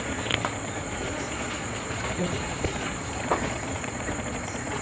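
Crickets chirring in a steady, high, unbroken drone, with a few faint clicks.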